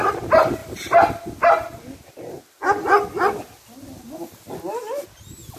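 Dogs barking at play: a rapid string of loud, short barks for about four seconds, then quieter yips and whines with rising and falling pitch near the end.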